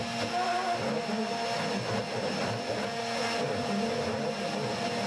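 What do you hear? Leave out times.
Hitachi router spindle running steadily on a CNC machine, a V-carve bit cutting lettering into cedar, a continuous motor whine with the noise of the cut.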